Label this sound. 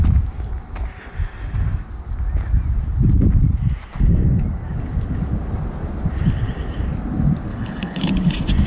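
wind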